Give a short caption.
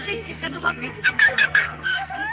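Several children shouting and squealing at play.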